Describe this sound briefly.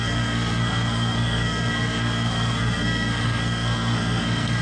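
Steady mechanical hum with a low drone and several faint, steady high-pitched tones, like a running fan or air-conditioning unit, with a few faint clicks.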